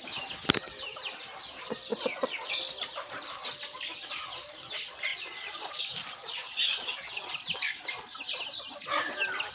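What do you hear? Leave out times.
Chickens clucking amid a constant high chatter of many peeping chicks.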